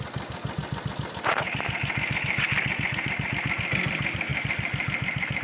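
Royal Enfield Thunderbird 350's single-cylinder four-stroke engine, fitted with an LPG conversion kit, idling steadily with even exhaust thumps at about eight a second. A sharp click comes about one and a half seconds in, after which a steady high hiss joins the idle.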